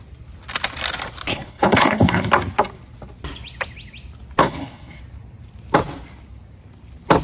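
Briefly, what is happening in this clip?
Old wooden pen fence being knocked apart with a long pole.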